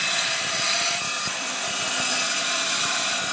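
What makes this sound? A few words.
band saw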